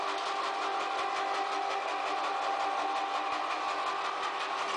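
Automatic wall-plastering machine running: a steady motor whine with several held tones and rapid, even ticking. It stops abruptly near the end.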